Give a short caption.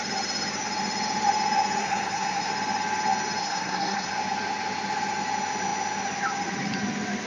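Stone CNC router drilling into a stone slab with a water-cooled drill bit.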